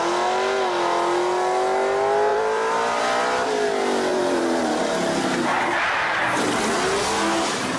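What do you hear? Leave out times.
Racing rig's engine revving hard as it launches.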